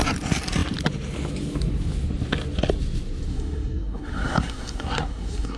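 Plastic snack bags rustling and knocking against the camera. There is a loud knock and rustle just after the start, scattered small clicks, and a sharper knock about four seconds in, over a steady low rumble.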